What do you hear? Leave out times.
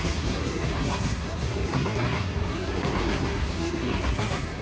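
Loaded coal hopper cars of a freight train rolling past, their wheels clicking in a steady repeating rhythm over a continuous low rumble.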